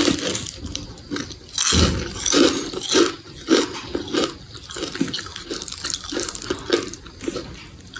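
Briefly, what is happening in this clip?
Crunching bites into a crispy deep-fried dynamite lumpia (a green chili wrapped in a spring-roll wrapper).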